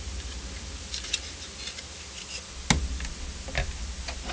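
Small clicks and taps from handling the partly disassembled Canon 60D DSLR body, its buttons being pressed, with a sharper click about three seconds in and a cluster of clicks near the end. A low steady hum runs underneath.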